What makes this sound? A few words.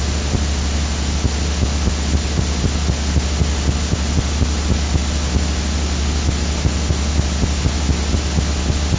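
electrical hum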